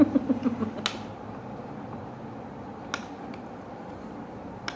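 Sounds of eating at a table: a short hummed voice sound at the start, then a few scattered sharp clicks and clinks of plates and utensils as food is picked from a shared plate.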